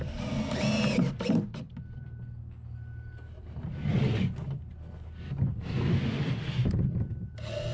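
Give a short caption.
Cordless drill driving screws into a wooden box: about seven short runs of motor whine, the pitch climbing and sagging as each screw goes in and seats.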